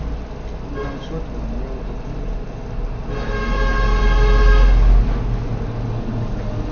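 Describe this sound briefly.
Steady background rumble of vehicle traffic.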